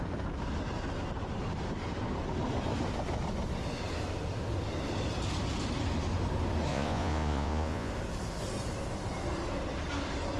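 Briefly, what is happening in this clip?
Double-stack intermodal freight train passing: loaded container well cars rolling on steel rails, a loud, steady run of wheel and car noise.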